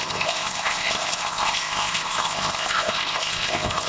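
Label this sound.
running water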